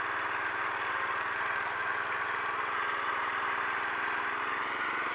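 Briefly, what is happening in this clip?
Engine of an Agros heavy walk-behind tractor running steadily under load as it pulls a mounted plough through hard soil.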